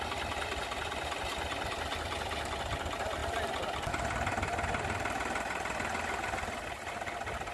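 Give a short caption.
Diesel tractor engines running steadily under load as a tractor pushes a fully loaded tractor and trolley.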